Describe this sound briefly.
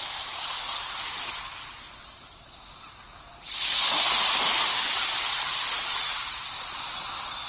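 Surf of waves breaking.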